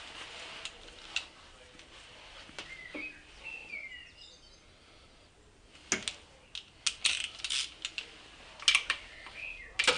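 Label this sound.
ratchet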